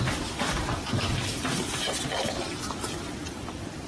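Light knocks, clicks and taps of hands handling a small bottle of alcohol, as it is picked up and opened to be added to the paint, mostly in the first two and a half seconds.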